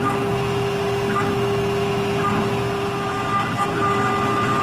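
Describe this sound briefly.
CNC engraving machine spindle running with a steady whine while its cutter engraves a steel plate.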